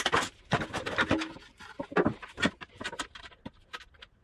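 Irregular clicks, knocks and rattles of a panel and wiring being handled and fitted into a milling machine's electrical cabinet.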